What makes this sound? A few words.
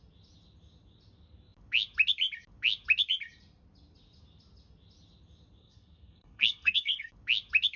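bulbul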